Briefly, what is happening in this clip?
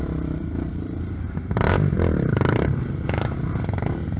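Trail motorcycle engines revving up and down in short bursts over rocks and roots: mainly the Honda XR 250 Tornado built up to 300 cc, a single-cylinder four-stroke.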